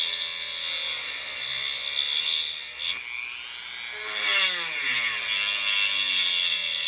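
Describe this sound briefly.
Handheld rotary tool with a diamond-coated bit grinding into sedimentary stone, its motor whine wavering in pitch as the bit bears on the stone, over a hiss of grinding. Light, slow cuts outlining the edge of a letter.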